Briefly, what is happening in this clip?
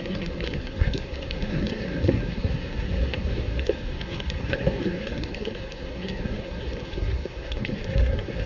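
Underwater ambience picked up by a camera below the surface: a steady low rumble of moving water with many scattered faint clicks and crackles.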